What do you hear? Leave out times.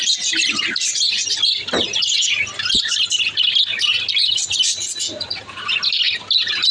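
A flock of budgerigars chirping and chattering continuously, many birds calling over one another at once.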